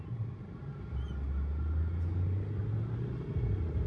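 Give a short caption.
KTM RC 200 motorcycle's single-cylinder engine running while riding in traffic, a deep low drone that shifts in pitch a few times as the throttle changes.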